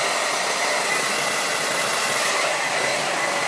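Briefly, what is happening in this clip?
Handheld hair dryer running steadily, blowing air over the lace hairline of a wig as it is being installed.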